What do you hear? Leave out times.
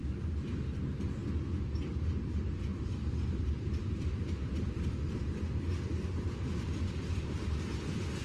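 Freight train cars rolling past: a steady rumble, with the wheels clicking and clattering over the rail joints.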